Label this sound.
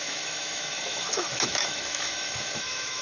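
heat gun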